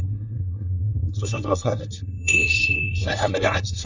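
Steady low rumble of a car cabin, with a single bright ding about two and a half seconds in that holds one tone for under a second.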